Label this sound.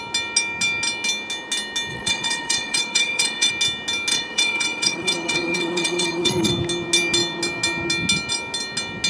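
crossing bell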